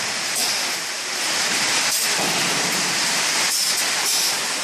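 Extrusion blow molding machine running with a steady mechanical hiss, broken by several short sharp bursts of hissing air, like pneumatic valves venting as the machine cycles.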